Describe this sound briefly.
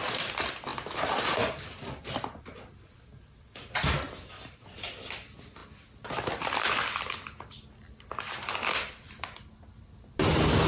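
Packaged goods being handled: irregular crinkling and rustling of plastic wrappers with light knocks as items are set down, in a small room.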